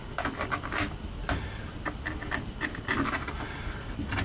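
Irregular small clicks and crackles of a plastic screen-protector film being handled and pressed at the edge of a metal detector control box's display, with one sharper click about a second in.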